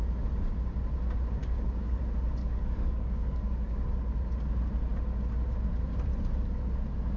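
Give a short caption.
Scania R440 truck's inline-six diesel engine and drivetrain running steadily on the move, a constant low drone with road noise and no change in pace.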